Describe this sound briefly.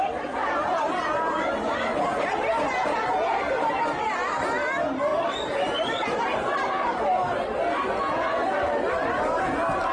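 Many people talking at once: a steady babble of spectators' chatter, with no single voice standing out.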